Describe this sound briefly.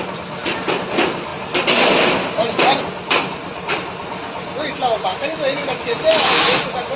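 Hand pouring of concrete into plinth-beam formwork: a run of sharp knocks from iron pans and tools early on.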